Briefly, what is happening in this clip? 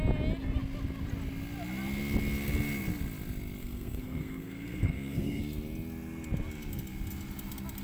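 Off-road vehicle engine revving up and down in slow swells as it rides over sand dunes. After a short dropout, a loud, steady rushing noise of riding with wind on the microphone takes over.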